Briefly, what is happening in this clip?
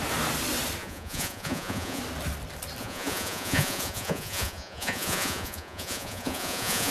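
Large cardboard shipping box being opened and unpacked by hand: irregular rustling and scraping of cardboard and plastic packing, with scattered knocks.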